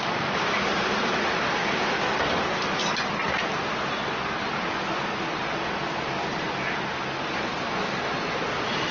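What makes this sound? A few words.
meat cleaver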